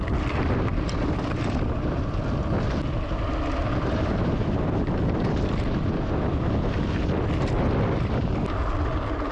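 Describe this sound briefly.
Loud, steady wind rushing over the microphone of a camera on a bicycle coasting fast downhill, with rumble from the road.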